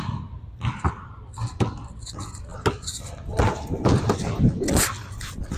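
A basketball dribbled on a hardwood gym floor: a string of irregular, sharp bounces with footsteps, during one-on-one play.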